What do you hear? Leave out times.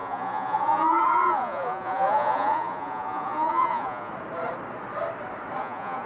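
Eachine Wizard X220 racing quadcopter's brushless motors whining in flight, the pitch rising and falling with the throttle. There are several louder punches.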